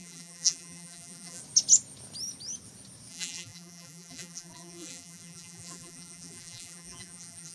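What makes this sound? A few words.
forest ambience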